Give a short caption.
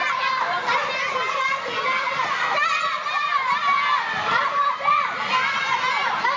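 Crowd of children shouting and cheering, many voices overlapping without a break.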